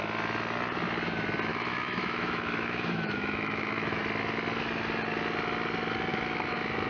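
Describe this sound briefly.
Small motorcycle engine running at a steady cruising speed on the move.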